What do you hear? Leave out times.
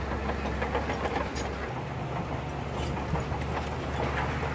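Diesel engine of heavy earthmoving machinery running steadily under load, with scattered clanks and clicks.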